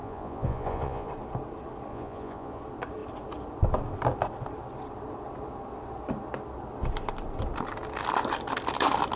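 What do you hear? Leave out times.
Gloved hands handling trading cards and their packaging on a mat.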